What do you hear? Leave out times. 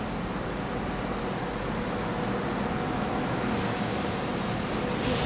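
Loud, steady rushing noise of an industrial compressed-air system running at full load, with a faint steady tone and a few short hisses.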